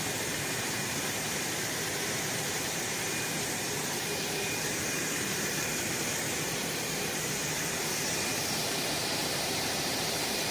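EVA spiral hose extrusion line running: a steady machine whir and hiss with a faint, thin high tone held throughout.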